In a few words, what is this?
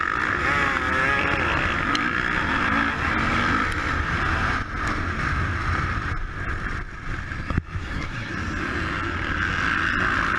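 dirt bike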